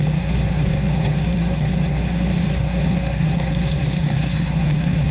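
Electric arc welding on a galvanized steel culvert pipe at the escape-hatch collar: a steady crackling arc over a constant low hum with a thin steady tone.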